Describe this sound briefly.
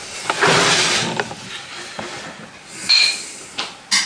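Spoons and dishes clinking and knocking on a table, several separate clinks.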